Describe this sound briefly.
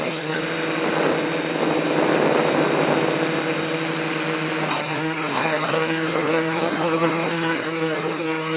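Quadcopter drone's electric motors and propellers whining steadily, heard close up from the drone's own camera, the pitch drifting a little as it manoeuvres.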